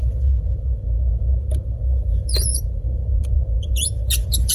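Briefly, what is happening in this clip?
Small screwdriver and gloved hands working screws and parts inside an open laptop: scattered faint clicks and a few short high squeaks, over a steady low hum.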